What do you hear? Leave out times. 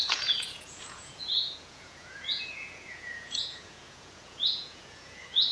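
Songbirds singing.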